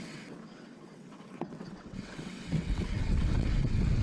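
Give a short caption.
Santa Cruz Megatower mountain bike running down a dirt trail: wind buffeting the GoPro's microphone mixed with tyre noise and chain and frame rattle.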